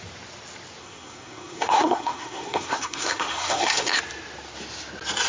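Small hard parts being handled on a workbench: about one and a half seconds in, a string of light clicks and rattles for a couple of seconds, then softer handling noise near the end.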